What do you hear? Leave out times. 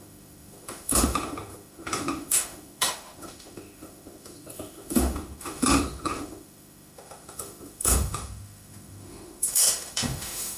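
Irregular snips and clicks of wire strippers cutting and stripping electrical wire at an electrical box, with the wires rustling and knocking against the box.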